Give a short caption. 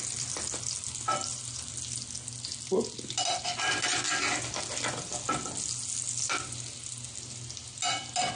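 Egg frying in deep hot fat in a small cast-iron skillet, with a steady sizzle.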